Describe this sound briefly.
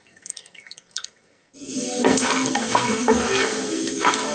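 Peanuts being stirred with a wooden spatula in a non-stick frying pan.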